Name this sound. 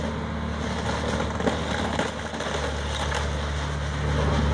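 excavator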